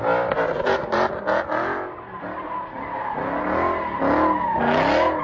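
A car doing donuts: its engine revs rise and fall rapidly as the rear tyres spin and squeal on the pavement.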